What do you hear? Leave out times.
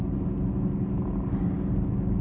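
Car driving along a highway, heard from inside the cabin: a steady low road and engine rumble with a faint even hum.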